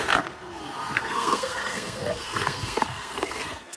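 Skateboard wheels rolling and carving on a concrete bowl, a steady rumbling roar, with a sharp clack of the board against the concrete right at the start.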